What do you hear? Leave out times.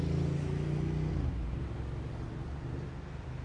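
A motor vehicle's engine passing close by in street traffic.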